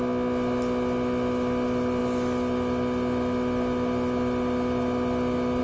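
Steady electrical hum: one strong low tone with several fainter higher tones above it, all held unchanged.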